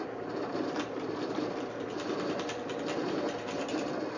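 Drill press motor running steadily while the bit is fed down into a wooden panel, sinking a shallow countersink recess, with scratchy cutting noise from the wood at times.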